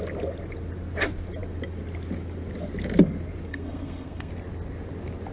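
Scattered knocks and clicks of fishing gear being handled in a small metal boat, the loudest a dull thump about three seconds in, over a steady low hum.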